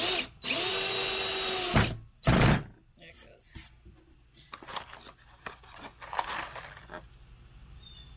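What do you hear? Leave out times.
Cordless drill driving wood screws into a thick pine board: a few short trigger bursts.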